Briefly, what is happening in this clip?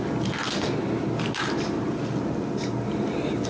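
Kittens batting and pouncing on a plastic lattice ball toy on a rug: irregular short clicks, rattles and scuffs in scattered clusters, over a steady low hum.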